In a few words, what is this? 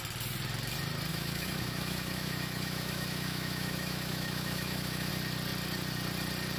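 small engine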